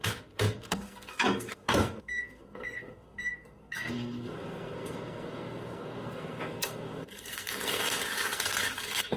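Microwave oven: a run of sharp clicks, then about four short high beeps, then the oven running with a steady hum for about three seconds. A louder hissing stretch follows around seven and a half seconds in.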